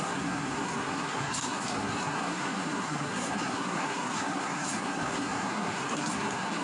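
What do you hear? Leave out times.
Steady background noise with a few faint, scattered clicks from people chewing and handling samosas.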